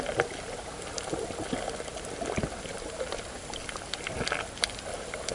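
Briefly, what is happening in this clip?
Muffled underwater sound picked up by a camera below the surface over a coral reef: a steady bubbling, sloshing wash.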